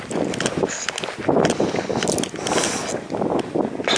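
Wind buffeting the microphone outdoors, with irregular rustles and soft footsteps on grass.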